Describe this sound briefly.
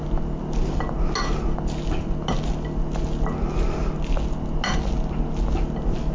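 A metal spoon stirring chickpeas and chopped vegetables in a glass bowl, with about six sharp clinks of spoon striking the glass spread through the stirring.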